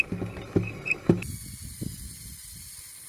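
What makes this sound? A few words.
mechanism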